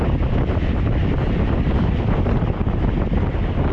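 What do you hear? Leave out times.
Wind rushing over the microphone of a camera riding on a moving bicycle: a loud, steady buffeting noise.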